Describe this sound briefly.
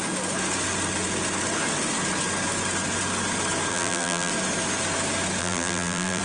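Kubota DC-70 combine harvester's diesel engine running steadily as the machine works through a rice crop, with the dense whir of its harvesting machinery over a steady low hum.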